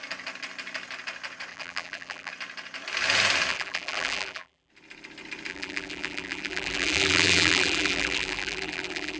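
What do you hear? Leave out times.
Scale LEGO model of a Honda B18C four-cylinder engine, turned by an electric motor, its diecast metal pistons clattering up and down to mimic an engine's exhaust note. It is revved several times by varying the motor's voltage, the clatter speeding up and slowing down.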